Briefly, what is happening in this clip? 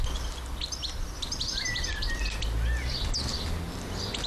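European goldfinches twittering and chirping, a steady stream of quick high tinkling notes with a few lower warbled phrases.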